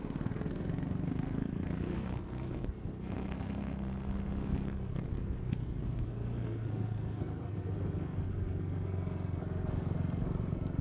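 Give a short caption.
Quarter midget race car's small single-cylinder engine running hard on track, its pitch rising and falling as the throttle comes on and off through the corners.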